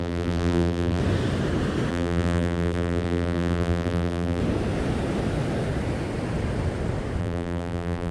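Surf washing and breaking over a rock ledge: a steady rush of white water, with wind on the microphone.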